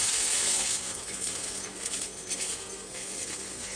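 Dry barbecue spice rub shaken from a shaker-top jar onto raw pork tenderloin and the plate: a soft hiss and patter of falling granules. A louder rustle comes in the first second, then the shaking goes on more quietly.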